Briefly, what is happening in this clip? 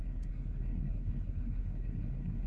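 VW Lupo engine idling steadily, heard from inside the cabin, with a slight clatter. It has just been started after standing unused for over a year.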